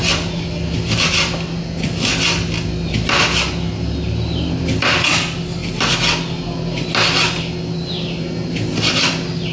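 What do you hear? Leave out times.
Kitchen knife slicing smoked calabresa sausage on a cutting board.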